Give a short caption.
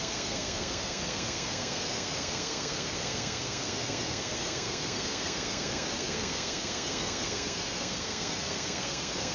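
Steady rushing of a waterfall: an even, unbroken hiss of falling water.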